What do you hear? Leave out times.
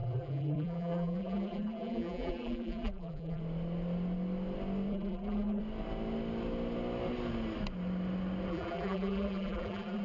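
Suzuki Swift Sport's 1.6-litre four-cylinder engine heard from inside the stripped-out cabin, revving up through the gears.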